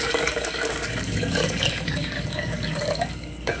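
Water pouring in a thin stream from a stainless steel pot into a plastic pitcher, a steady trickle that fades and stops near the end.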